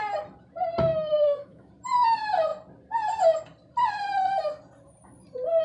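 Small dog whining in distress at being bathed: a run of about six loud, drawn-out cries, each falling in pitch, with a soft thump about half a second in.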